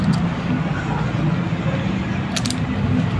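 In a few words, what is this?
hand tools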